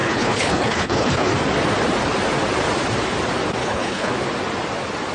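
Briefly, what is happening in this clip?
Steady rushing of surf on a rocky shore.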